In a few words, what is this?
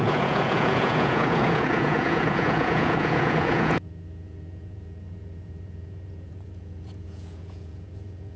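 engine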